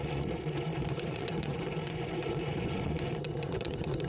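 A Scorpion trike's engine running steadily while riding along at road speed, with road and wind noise and a few sharp clicks in the second half.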